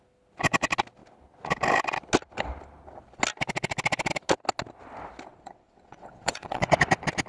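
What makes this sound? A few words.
metal file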